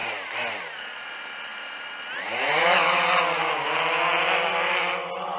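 DJI drone's motors and propellers spinning up with a rising whine, then a steady buzz, then climbing in pitch and growing louder about two seconds in as the drone lifts off and holds a low hover.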